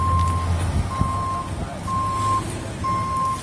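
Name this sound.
reversing alarm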